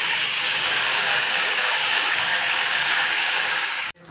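Chopped onion with bay leaves, cinnamon and cardamom frying in hot oil in a karahi: a loud, steady sizzle as it is stirred with a spatula, cutting off abruptly about four seconds in.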